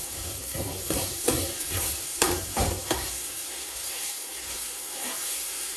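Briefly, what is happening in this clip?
Ground beef frying in a skillet on a gas burner.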